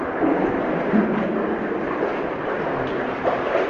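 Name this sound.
wading water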